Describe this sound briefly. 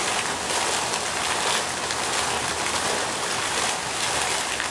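Pond fountain jet spraying, its water falling back and splashing onto the pond surface in a steady, even rush like rain.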